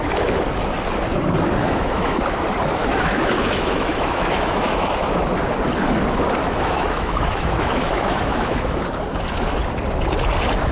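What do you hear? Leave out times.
Steady rushing noise of Columbia River water, with wind buffeting the microphone in occasional gusts.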